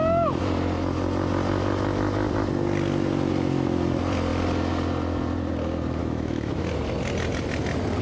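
Yamaha Banshee 350 quad's two-stroke twin, breathing through a DMC 916 aftermarket exhaust, running steadily. There is one quick throttle blip right at the start.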